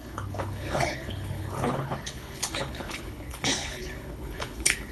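A toddler's faint eating sounds: sipping from a cup, then chewing, with scattered small mouth clicks.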